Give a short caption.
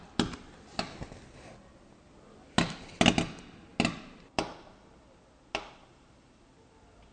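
Fireworks going off in the street.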